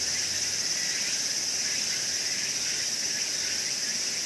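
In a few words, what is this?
insects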